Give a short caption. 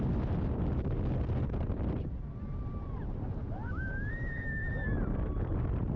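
Wind buffeting the microphone.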